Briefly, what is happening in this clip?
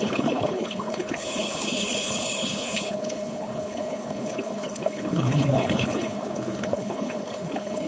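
Scuba diver breathing through a regulator underwater.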